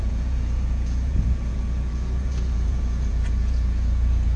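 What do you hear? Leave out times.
Steady low rumble of a Mitsubishi Lancer Evolution's turbocharged 2.0-litre four-cylinder engine running at idle or very low speed, heard from inside the cabin, with a few faint clicks.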